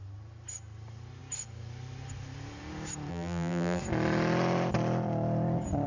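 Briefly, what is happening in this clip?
Subaru Impreza WRX's turbocharged flat-four engine revving hard as the car spins its wheels and slides through deep snow.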